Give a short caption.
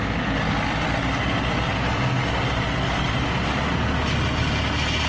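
Engines of two tracked rice-hauling carriers, loaded with sacks of harvested rice, running steadily as they drive past over the stubble.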